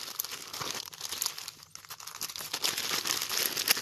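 Thin plastic mailer bag crinkling and rustling in quick irregular crackles as hands handle and pull it open, busier in the second half.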